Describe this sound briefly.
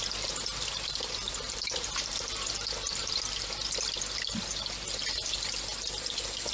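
Small garden rock fountain trickling steadily into its stone pool, faint, with many small splashes and drips through it.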